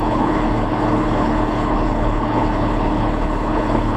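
John Deere 4850 tractor's six-cylinder diesel engine running steadily under load while pulling a disc, heard from inside the cab as a constant, even hum.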